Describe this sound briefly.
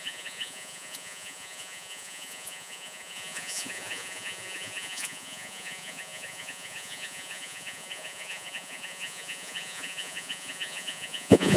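Insects trilling steadily in fast, cricket-like pulses over an otherwise quiet background.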